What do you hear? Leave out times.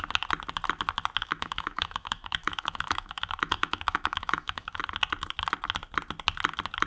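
Steady, dense typing on a custom mechanical keyboard: an Ogre aluminum case with a full UHMWPE plate, lubed linear switches (Alpaca housings with Cream stems) and Cherry G81-3100 keycaps.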